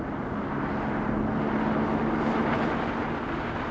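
A four-wheel-drive pickup driving over desert ground, its engine and tyre noise a steady rush that grows a little louder as it approaches. Near the end the sound cuts abruptly to a deeper, steadier engine hum.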